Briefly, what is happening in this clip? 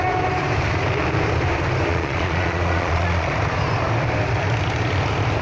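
Many motorcycle engines running in a dense, continuous mix as a column of motorcycles rides past.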